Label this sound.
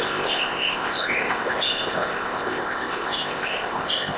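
birds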